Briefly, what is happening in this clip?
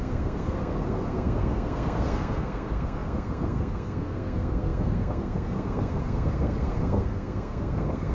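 Wind buffeting the microphone of a car-roof camera, over the steady noise of a car driving along a road.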